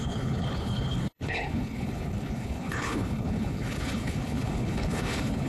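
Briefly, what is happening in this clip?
A large pot of garlic-ginger paste and green chillies frying in oil: a steady sizzling rush, with occasional sharp clinks of the metal ladle against the pot.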